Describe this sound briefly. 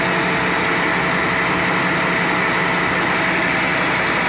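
Diesel engine of a tracked earthmoving machine running steadily close by, with a held whine over the engine note.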